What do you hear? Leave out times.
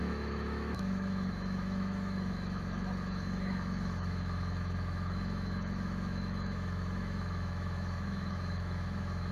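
A GM 3.6-litre LFX V6 running on a stand during its first test run as an LLT-to-LFX swap.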